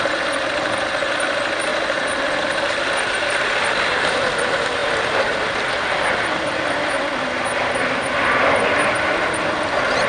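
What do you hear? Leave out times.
RC car's motor running, its pitch rising and falling as the car speeds up and slows down.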